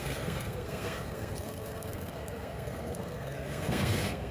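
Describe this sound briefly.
Gas oven burner running with a steady rushing hiss.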